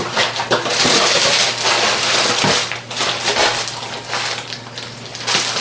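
Plastic-wrapped, rolled memory foam crib mattress being pulled out of a cardboard box: the plastic wrapping crinkles and rustles against the cardboard, with a couple of sharp knocks near the middle.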